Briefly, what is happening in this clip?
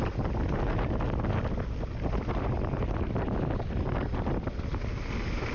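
Wind rushing over the action camera's microphone as a Santa Cruz Megatower mountain bike descends fast, with the tyres crunching over loose gravel and constant small knocks and rattles from the bike.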